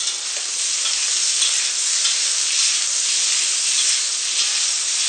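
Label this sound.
frying food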